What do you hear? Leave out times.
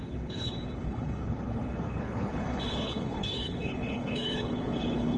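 A convoy of large diesel farm tractors driving past, engines running steadily low. Horns honk.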